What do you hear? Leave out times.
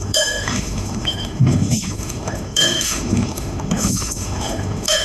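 Metal spoon clinking against a glass bowl while stirring caramel-coated popcorn.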